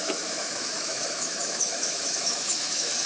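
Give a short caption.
Steady outdoor background hiss with faint, scattered high-pitched ticks and chirps.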